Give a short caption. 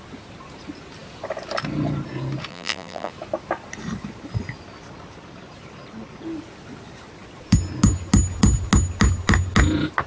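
A corrugated metal roofing sheet being handled, two noisy rattling scrapes and a knock.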